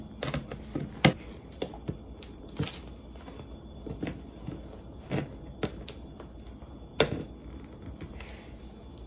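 Scattered sharp clicks and knocks of hand tools and metal parts being handled: pliers working the ears of a dishwasher's metal mounting bracket, with the loudest knock about six and a half seconds in.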